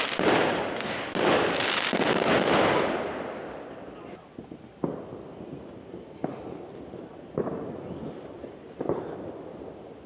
Soundscapes > Urban
Fireworks going off in Nõmme, Tallinn, Estonia. Originally recorded on January 1st at approximately 0:00-1:00 (12pm-1am). Firstly you can hear close fireworks and later distant ones.
bang, distant, explosion, firework, fireworks, new-year, pyrotechnics, rocket